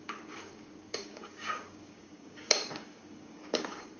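Light knocks and clicks of a mixing bowl and utensil, a handful of them about a second apart, as thick ground-hazelnut meringue mixture is scraped out of the bowl.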